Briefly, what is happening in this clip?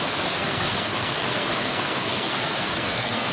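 Steady, even rush of running water from a forest stream, unchanging throughout.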